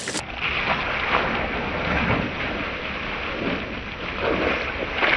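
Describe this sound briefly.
Steady hiss of water spraying from a slip and slide's sprinkler jets.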